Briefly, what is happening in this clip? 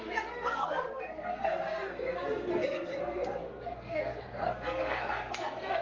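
A group of women chattering and talking over one another in a large room.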